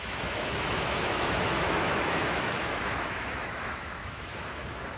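Ocean surf: a wave breaks and washes in, its hiss swelling to its loudest about two seconds in and then fading, over a steady low rumble.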